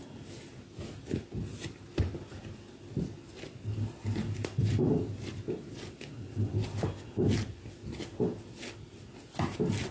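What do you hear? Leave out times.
Hands kneading and shaping a ball of pizza dough: irregular soft pats, presses and thuds with scattered light clicks.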